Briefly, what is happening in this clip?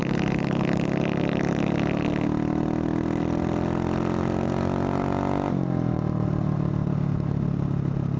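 Motorcycle engine heard from on board while riding, its pitch climbing steadily as it pulls in gear.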